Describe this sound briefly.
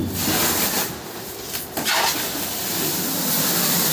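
Plastic stretch film crackling and hissing against a cardboard-wrapped almirah in several short surges, with rubbing as the wrapped load is handled.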